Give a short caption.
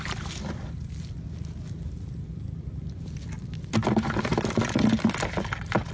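Muddy water sloshing and splashing as hands work in a small water-filled hole.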